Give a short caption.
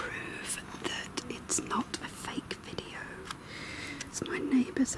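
A person whispering.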